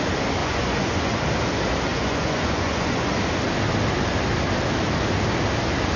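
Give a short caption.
Fast white-water mountain river rushing over rocks in a narrow rock gorge, a steady, even roar.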